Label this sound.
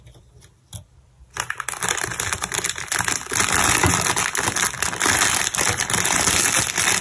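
plastic bag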